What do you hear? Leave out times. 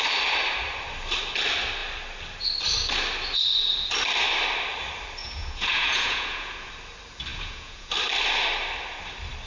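Squash ball being hit by rackets and smacking off the court walls during a rally.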